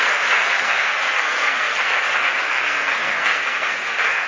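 Audience applauding: steady, dense clapping from a hall full of people.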